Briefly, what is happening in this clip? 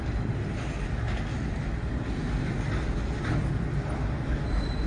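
Freight train of loaded flat wagons rolling slowly past close by: a steady low rumble of steel wheels on the rails, with a few short clanks.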